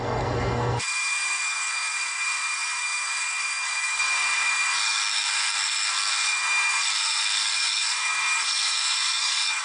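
Atlas lathe turning a chuck backplate while a boring bar cuts the register inside its bore: machine running with a steady high whine. About half a second in, the low hum drops away abruptly; from the middle on come several stretches of louder hissing cutting noise.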